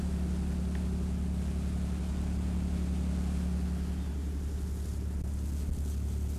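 Steady low engine drone of the Ranger 85 sportfishing boat running underway, over the rush of its churning wake and wind.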